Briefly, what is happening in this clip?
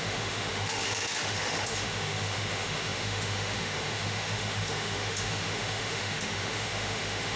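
Wooden chopsticks knocking against a nonstick frying pan while stirring omelette eggs.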